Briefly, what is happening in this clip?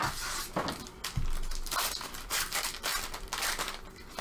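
A trading-card box is opened and its foil-wrapped pack is torn open and crinkled by hand, in irregular scratchy rustles.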